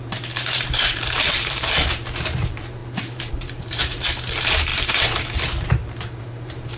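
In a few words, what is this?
card pack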